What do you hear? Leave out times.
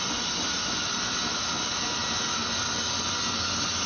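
Aida-Bruderer BSTA 50 high-speed stamping press running: a loud, steady mechanical din with a high hiss, its strokes too fast to hear as separate blows.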